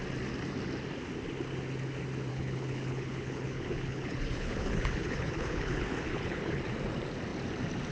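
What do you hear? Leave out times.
Steady rush of whitewater in a rain-swollen creek below a waterfall, with a few brief knocks.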